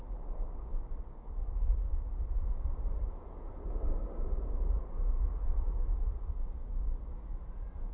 Belvederis, Lithuania, in the rain pipe
recorder placed in the long rainpipe at the wall of abandoned Belvederis mansion